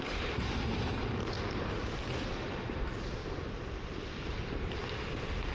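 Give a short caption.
Ice hockey skating heard from a camera worn by the skater: a steady rush and rumble of moving air on the microphone with skate blades on the ice, broken by a few sharp knocks of stick or puck.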